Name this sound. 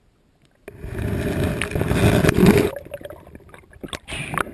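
water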